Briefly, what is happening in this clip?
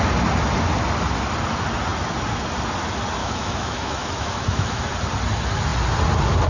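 Steady high-pitched insect chorus in summer countryside.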